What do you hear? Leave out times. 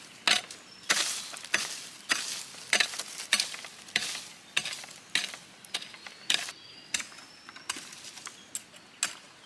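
Hoe chopping into dry, stony soil.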